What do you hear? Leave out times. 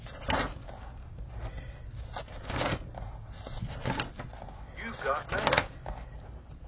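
Pages of a ring-bound paper planner being turned one after another.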